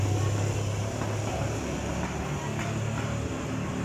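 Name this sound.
vehicle engine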